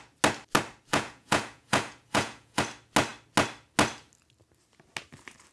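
Hammer tapping a metal snap-button setting tool about eleven times, roughly two and a half strikes a second, each a short ringing tap, stopping about three and a half seconds in; a few faint handling sounds follow. The taps clinch the socket half of a press stud through a parka's fabric.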